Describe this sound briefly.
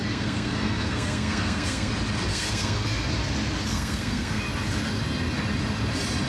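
Freight train rolling past at close range: steel wheels clicking over rail joints with a steady rumble, and now and then a thin wheel squeal.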